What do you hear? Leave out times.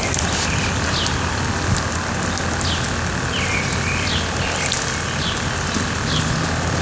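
Gasoline pouring in a thin stream from a plastic gas can into a puddle on concrete, a light splashing trickle. Under it a steady low rumble, and birds chirping briefly now and then.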